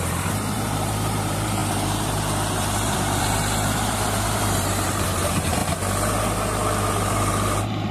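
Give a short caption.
4x4 tractor's diesel engine running hard under load as it churns through deep mud, its wheels spinning.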